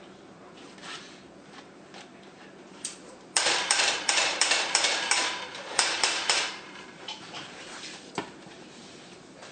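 Metal spoon knocking rapidly against a stainless steel saucepan, a quick run of sharp clanks lasting about three seconds, then one more knock: shaking butter off the spoon into the pot.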